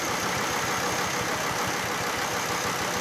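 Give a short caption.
Tractor engine running steadily and loudly at a constant speed.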